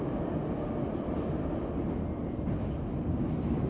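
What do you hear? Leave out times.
Moscow Metro train running, heard from inside the carriage: a steady, loud rumble of wheels and running gear.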